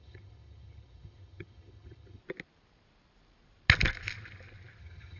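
Speargun firing underwater: a single sudden loud crack about three and a half seconds in, followed by a rushing noise that fades over about a second and a half. A few faint clicks come before it.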